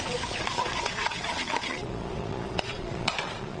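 A metal spoon scraping and stirring vegetable biryani in a steel pan, a dense rustling hiss for about two seconds. Then come a few sharp metal clinks as the spoon knocks against the pan and bowls.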